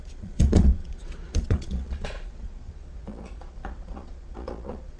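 Light clicks and knocks of small diecast metal GoatGuns 1911 pistol models being handled, with a heavier thump about half a second in and a quick cluster of clicks shortly after, then a few fainter ticks.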